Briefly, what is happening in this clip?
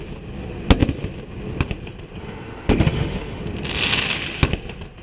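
Fireworks going off.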